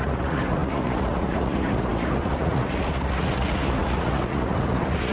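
Heavy wind buffeting the microphone of a downhill mountain bike ridden at race speed, with the knobby tyres rolling over dry, rocky dirt and the bike rattling over the rough trail in a continuous string of small knocks.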